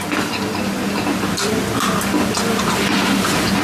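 A Pocky biscuit stick being bitten and chewed: scattered crisp crunches at irregular intervals, about every half second, over a faint steady hum.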